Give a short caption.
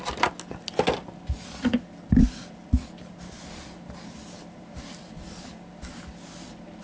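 Hands handling small hobby items on a cutting mat: a run of light taps, clicks and rubs.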